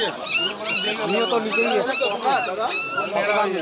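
A German Shepherd puppy whimpering and yelping in a rapid run of short, high-pitched cries, about three a second, with people talking.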